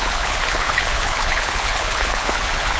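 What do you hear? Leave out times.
Steady rain falling: a dense, even hiss with scattered small drop ticks through it.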